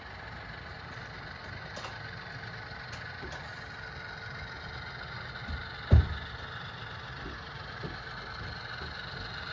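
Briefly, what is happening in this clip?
HO-scale model freight cars rolling along the track: a steady rolling rumble with faint irregular clicks from the wheels.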